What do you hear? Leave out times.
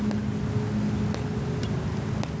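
Footsteps of a cricket bowler walking back toward his run-up mark.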